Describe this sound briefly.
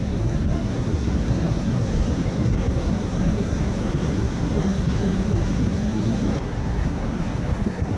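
Small stream rushing and splashing over mossy rocks in little cascades: a steady rushing noise.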